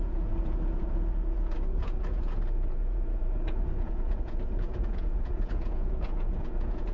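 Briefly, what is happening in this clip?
John Deere 60D mini excavator's diesel engine running steadily under hydraulic work, with scattered knocks and clanks.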